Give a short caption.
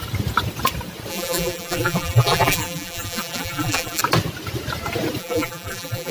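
A screwdriver working the small screws of a laptop's metal hard-disk caddy, giving scattered sharp clicks of tool on metal.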